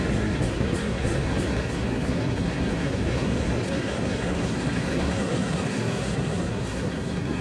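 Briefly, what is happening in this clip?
Norfolk Southern mixed freight train's tank cars and covered hoppers rolling steadily past, their wheels clacking over the rail joints and the crossing with a continuous rumble.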